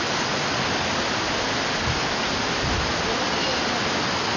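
Steady rushing of water from a river dam, an even hiss with no break in it. There are a couple of faint low bumps about two and three seconds in.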